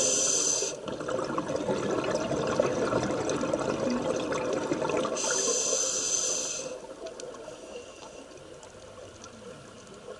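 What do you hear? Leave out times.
Scuba diver breathing through a regulator underwater.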